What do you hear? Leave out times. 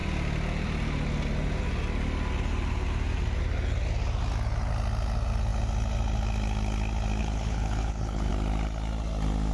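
Diesel farm tractor engine running steadily while pulling a plough.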